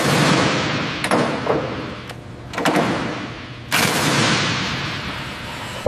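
A series of heavy metallic clanks and thuds, about five, each ringing out with a long echo. They come from fitting a heavy gun assembly into a helicopter's chin turret mount in a large hangar. A low rumble begins near the end.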